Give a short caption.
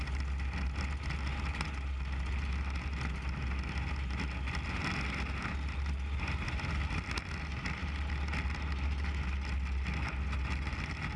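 A 600 cc Mini Cup race car's engine running hard lap after lap, heard from a camera mounted on the car's hood.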